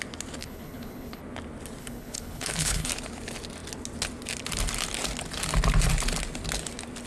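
Small plastic bags of press-on nail tips crinkling and rustling as they are handled and sorted, with scattered light clicks, starting about two and a half seconds in.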